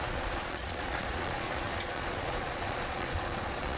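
Sofrito of vegetables and sweet peas sizzling steadily in a skillet, over a low steady hum.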